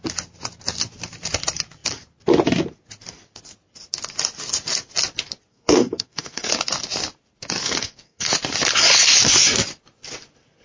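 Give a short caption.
Foil wrapper of a 2014 Panini Contenders football card pack crinkling in the hands in short rustles.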